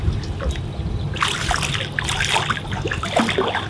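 A hooked redfish splashes and thrashes at the surface beside the boat as a landing net is pushed into the water under it. Water splashes and patters, busier from about one and a half seconds in.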